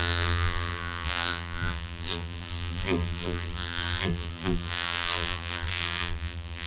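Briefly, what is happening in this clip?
Scattered light clicks and taps of a hand tool and hardware on the steering stabilizer bracket bolts, with rustling and breathing from the person doing the work.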